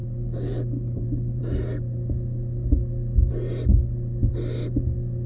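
Barn owl nestlings' hissing begging calls: five short harsh rasps, about one a second. A few soft thumps from the chicks moving in the nest box come midway, over a steady electrical hum.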